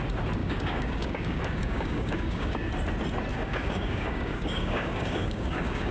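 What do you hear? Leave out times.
Diesel freight locomotive and cars working a rail yard at low speed: a steady engine rumble with scattered clicks and knocks from the rolling cars.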